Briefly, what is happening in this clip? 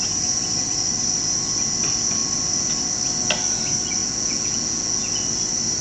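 Steady, high-pitched chorus of insects, likely crickets, droning without a break, with a few faint ticks or taps here and there.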